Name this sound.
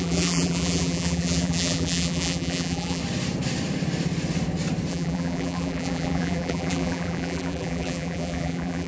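engine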